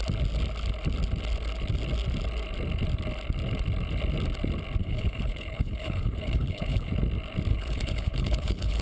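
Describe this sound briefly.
Wind buffeting the microphone over the steady rumble and rattle of a cyclocross bike riding over rough ground, with frequent small knocks and jolts.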